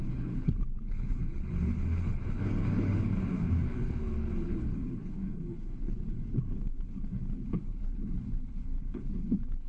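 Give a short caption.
Toyota FJ40 Land Cruiser's engine working hard as the truck crawls up a rock ledge.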